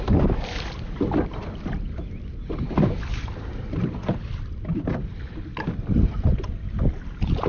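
Choppy, wind-driven water slapping against a kayak's hull in irregular thumps and splashes, with wind buffeting the microphone.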